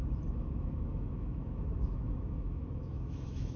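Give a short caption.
Road noise heard from inside a moving car: a steady low rumble of engine and tyres, with a faint engine note that shifts as the speed changes.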